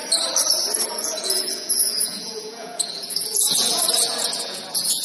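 Basketball shoes squeaking on a gym floor: many short, high-pitched squeals overlapping one another as players cut and stop.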